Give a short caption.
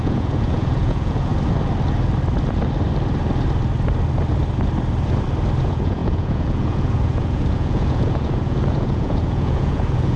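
Royal Enfield Classic's single-cylinder engine and exhaust running steadily at highway cruising speed, mixed with wind noise on the microphone.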